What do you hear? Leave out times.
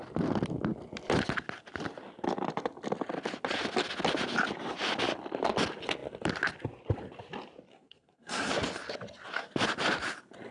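Cardboard shipping box being opened by hand: packing tape tearing, flaps scraping, and cardboard and plastic packing crinkling, in irregular bursts with short pauses between.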